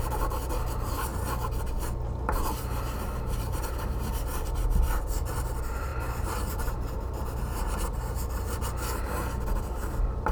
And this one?
Sound effects > Objects / House appliances
A pencil writing.